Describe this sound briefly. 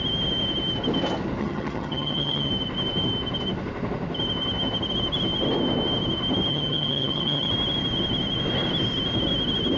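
JR West Yamatoji Rapid train running between stations, heard from inside the carriage: a steady running rumble from the wheels and track. Over it sits a high whistling tone that wavers slightly and cuts out briefly a few times.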